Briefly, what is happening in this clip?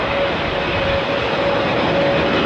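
Twin rear-mounted turbofans of a Bombardier CRJ-type jet landing. The engine whine and rumble build as it approaches, and the whine drops slowly in pitch as it passes close.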